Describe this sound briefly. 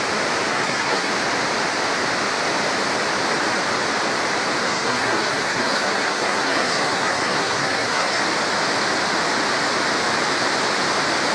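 River rapids rushing steadily, a constant even sound of fast, churning water.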